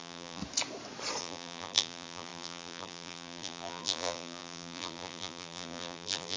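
Two people chewing and smacking their lips as they eat stewed pork offal by hand, a scattering of sharp wet mouth clicks, the loudest about one and a half seconds in.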